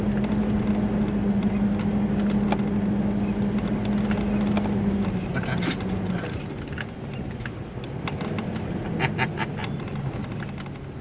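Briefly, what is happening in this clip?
Class C motorhome's engine heard from inside the cab, running with a steady low note while the rig creeps across a dirt lot.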